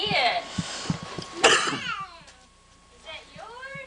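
Young children's wordless voices, with small knocks and rustling among the toys and gift boxes, and a sudden loud breathy burst a little under two seconds in; a rising child's call comes near the end.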